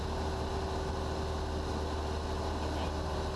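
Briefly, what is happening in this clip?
Steady drone of a Cessna's single piston engine and propeller heard from inside the cockpit in flight, a low hum under a held tone.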